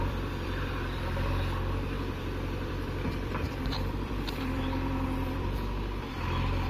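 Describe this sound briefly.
JCB 3DX backhoe loader's diesel engine running steadily under load as the machine climbs a steep earth bank. A few sharp knocks are heard.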